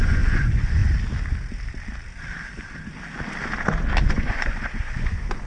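Mountain bike rolling down a dirt singletrack, wind buffeting the action camera's microphone over the tyre noise. It eases off about one and a half seconds in, then builds again, with a run of sharp clicks and rattles from the bike over bumps in the second half.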